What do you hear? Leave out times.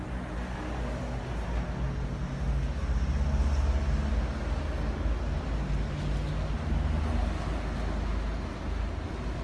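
Vehicle engine running with a steady low rumble, as detainees are loaded into a caged police truck.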